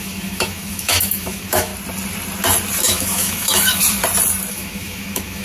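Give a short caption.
Water poured into a small glass bowl of soaking sabja seeds.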